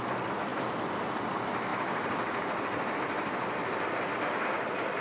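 Roller coaster train running along its steel track, a steady unbroken roar of wheels on rail.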